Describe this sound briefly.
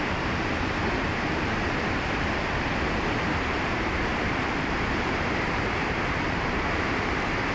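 Mountain river in spate, its high, churning water rushing over rocks and rapids in a steady, loud, unbroken rush.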